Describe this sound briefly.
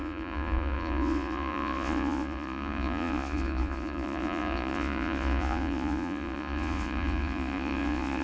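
Rally car's engine heard from inside the cabin, driven hard: the revs climb and drop again and again through the gears, over a low rumble of road and tyre noise.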